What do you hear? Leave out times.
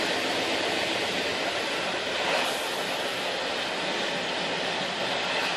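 Passenger train in motion heard from inside the carriage: the steady running noise of wheels on rails.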